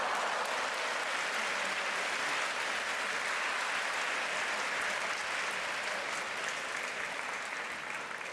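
Audience applauding, a steady spread of clapping that eases off slightly near the end.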